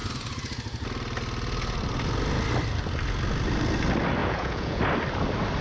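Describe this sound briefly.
Kawasaki dirt bike engine running under way with wind on the microphone.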